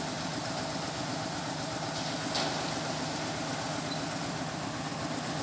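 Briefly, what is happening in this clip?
Diesel engines of a concrete mixer truck and a small site dumper running steadily.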